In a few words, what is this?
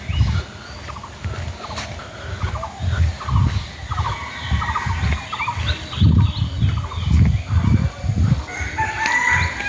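chicken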